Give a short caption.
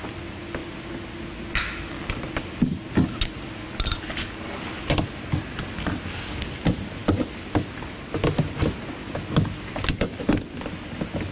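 Irregular clicks, taps and rustling from hands working a screwdriver and a bundle of wires while reconnecting the cables to a hot tub heater, over a faint steady hum.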